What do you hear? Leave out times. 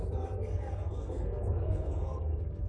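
Wind buffeting the microphone of a SlingShot ride's onboard camera as a steady low rumble while the capsule flies through the air, with the riders' voices and laughter over it.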